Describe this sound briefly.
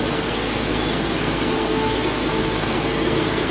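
A road sweeper truck running with its rotary broom brushing the road: a steady rushing mechanical noise with a high whine that comes and goes.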